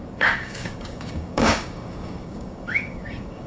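Trading cards in plastic sleeves and holders handled at a table: two sharp clacks about a second apart, then two faint, short rising squeaks near the end.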